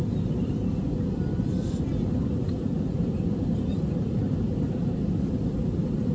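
Steady low rumble of an Airbus A321's jet engines and airflow heard from inside the passenger cabin in flight.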